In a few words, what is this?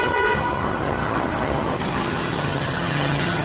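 vehicle horn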